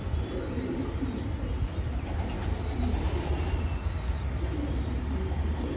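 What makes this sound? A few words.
pigeon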